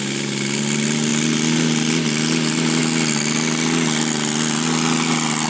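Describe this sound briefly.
Sonalika DI 50 RX Sikander tractor's diesel engine running steadily while driving a rotavator through the soil, its pitch dipping briefly and recovering several times as it works under load.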